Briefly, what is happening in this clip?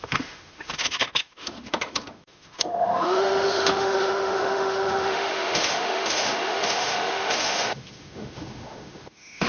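Sheet-metal workshop sounds in quick succession: scattered knocks and clicks of metal being handled.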